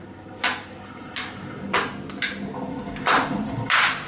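Metal skewer punching holes in a thin clear plastic food-tub lid: a series of about six sharp clicking pops as the point breaks through the plastic, the last two near the end the loudest.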